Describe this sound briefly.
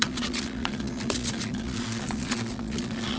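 Paper rustling and crinkling as the pages of a junk journal filled with paper scraps and vellum are leafed through, with small irregular clicks and swishes. A steady low hum runs underneath.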